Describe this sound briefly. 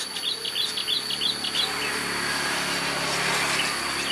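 Sooty-headed bulbuls calling: short bursts of rapid chirps several times.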